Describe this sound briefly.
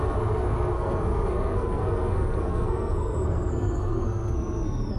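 Tesla Model 3 Performance on the move: steady tyre and road noise with a low rumble, and a thin, high electric-motor whine.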